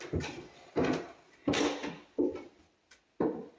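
Footsteps going down a wooden staircase: a series of footfalls about two-thirds of a second apart, the loudest near the middle, slowing and fading near the end.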